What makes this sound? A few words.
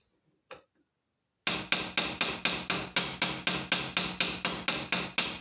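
hammer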